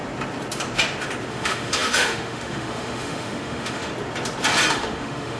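Several short knocks and scrapes of gear being handled, the longest cluster near the end, over a steady rushing background.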